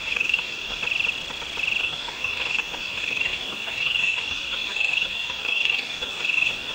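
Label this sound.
cricket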